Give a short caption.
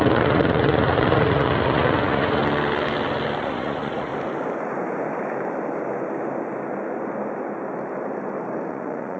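Light helicopter flying past overhead.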